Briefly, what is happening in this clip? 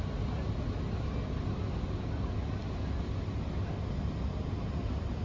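Large river passenger launches under way at speed: a steady deep engine rumble mixed with rushing water from the bow wave.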